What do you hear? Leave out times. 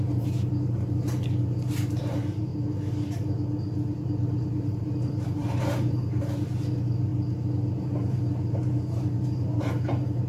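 A steady low hum, with a few faint, light taps and scrapes as a silicone pastry brush spreads oil inside a metal loaf tin.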